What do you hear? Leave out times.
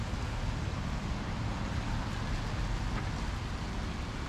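Steady city road traffic: vehicles passing on a rain-wet street, with tyre hiss and engine rumble.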